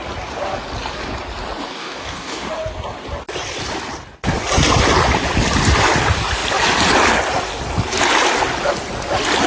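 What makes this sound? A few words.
lake waves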